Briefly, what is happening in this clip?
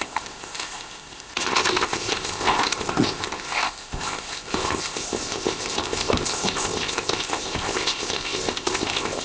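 Sticks clicking and knocking as they are laid on a small wood fire.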